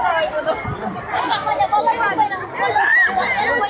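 Chatter of several people's voices, talking and calling over one another.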